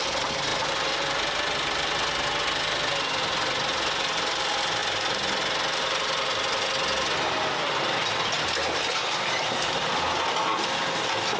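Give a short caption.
Forklift engine running steadily under load as it lifts and places a stripped car body.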